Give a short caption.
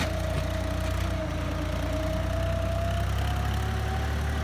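Farm tractor's diesel engine running steadily while pulling a tillage implement through the soil, growing louder as the tractor comes close.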